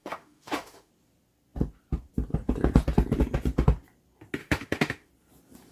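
Magic: The Gathering trading cards being handled and flipped: scattered clicks and taps, with a dense run of rapid tapping and rustling about one and a half to three and a half seconds in.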